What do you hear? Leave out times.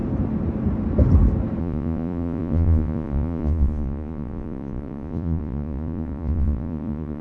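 Road traffic.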